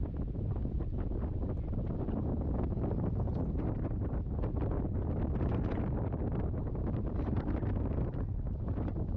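Wind buffeting the microphone: a loud, steady low rumble with frequent crackles.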